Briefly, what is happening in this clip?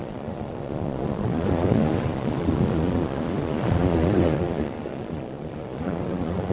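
Hands rolling and shaping soft bread dough into balls on a floured wooden board.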